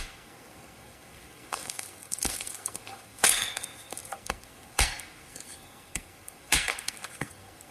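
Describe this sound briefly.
A hatchet chopping into an upright wooden post.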